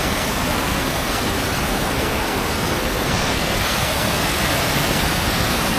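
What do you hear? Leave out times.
Waterfall pouring: a loud, steady rush of falling water.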